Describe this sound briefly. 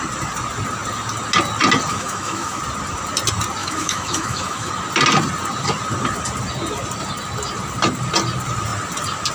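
Hand-lever steel ring bending machine shaping rebar stirrups: irregular metallic clanks and clicks as the steel rod is fed into the die and bent around it, some coming in short rattling clusters.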